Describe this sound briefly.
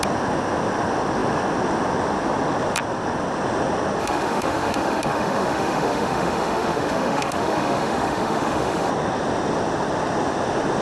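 Steady rushing roar of whitewater pouring over a river ledge rapid.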